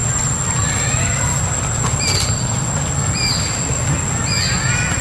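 A short high call with a falling tail, repeated about once a second from about two seconds in. It sounds over a steady high whine and a low rumble.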